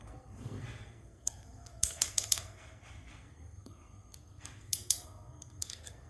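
Small plastic toy spoons and forks clicking and clattering together as they are handled and set down: a quick run of about four clicks some one and a half seconds in, and another couple about four and a half seconds in.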